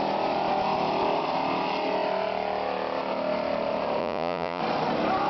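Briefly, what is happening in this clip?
Several demolition race trucks' engines running hard as they race around the oval. The result is a loud, steady mix of overlapping engine notes.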